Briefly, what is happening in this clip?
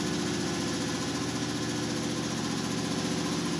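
Large twin-pump reciprocating air compressor running steadily: two finned multi-cylinder piston pumps belt-driven by a central electric motor, mounted on a horizontal receiver tank, with a continuous loud mechanical hum and clatter.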